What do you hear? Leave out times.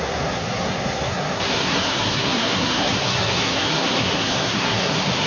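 Floodwater rushing in a steady, even roar.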